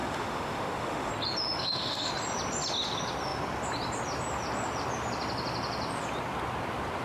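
Steady rush of a shallow river flowing over rippled water. A small songbird sings a varied phrase of high notes from about a second in, ending in a quick trill about five and a half seconds in.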